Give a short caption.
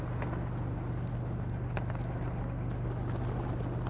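A steady low mechanical hum, such as a nearby engine or machinery, runs under a faint outdoor noise, with a few scattered light clicks.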